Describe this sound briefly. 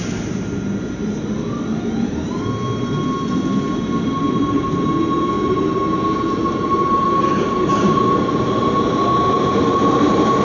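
Six-car NS Sprinter Lighttrain (SLT) electric multiple unit pulling away and accelerating through an underground station. Its traction motors whine in steady climbing tones that step up in pitch, over the rising rumble of the carriages passing.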